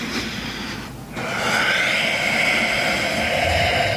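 A man breathing hard, catching his breath after strenuous exercise: one breath, a short pause a little after a second in, then a long breath of about three seconds.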